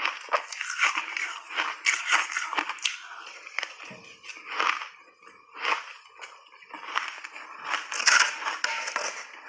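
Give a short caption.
Close-up crunching of shaved ice dusted with matcha powder and milk cream being chewed in big bites: a dense, continuous crackle of sharp crunches.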